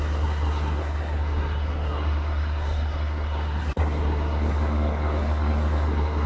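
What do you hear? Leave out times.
Train rolling through the station, wheels clattering over the rail joints.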